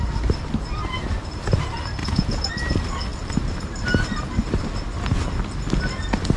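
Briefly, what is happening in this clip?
Footsteps and small clicks of walking on a tarmac path, with a steady low rumble.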